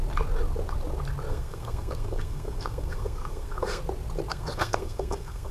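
Close-up mouth sounds of a person eating boiled rohu fish and rice by hand: chewing, with many small irregular wet clicks and smacks. A steady low hum runs underneath.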